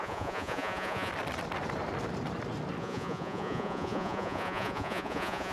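TOGO stand-up steel roller coaster train running fast along its track: wind rushing over the microphone, with the rumble and clatter of the wheels on the steel rails.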